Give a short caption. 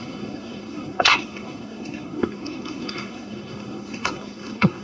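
Wooden spoon stirring macaroni coated in cheese sauce in a bowl.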